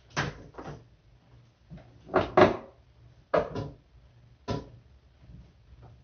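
Metal curtain grommets being slid and pushed along a curtain rod as a curtain is taken down: a series of about five short scraping rattles, the loudest about two and a half seconds in.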